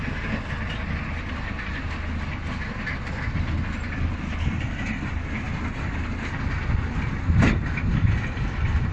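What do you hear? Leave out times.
Tractor-drawn potato harvester working: its conveyor chains and the potatoes on them rattling steadily with many small knocks, over the tractor's engine running.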